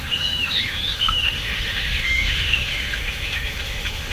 Birdlife on swampy riverside of Lemmjõgi, Estonia - Morning on river floodplain
Windy morning on riverplain. Great Snipe, distant thrushes etc
Suure-Jaani vald, Viljandi maakond, Eesti, 1 May 2013